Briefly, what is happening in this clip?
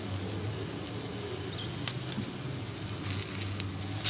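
Food sizzling in a pan, a steady crackling hiss.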